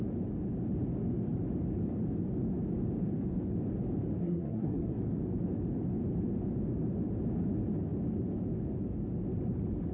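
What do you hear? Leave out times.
Airbus A320 landing roll heard inside the cabin: a heavy low rumble from the engines and the wheels on the runway, easing a little as the aircraft slows.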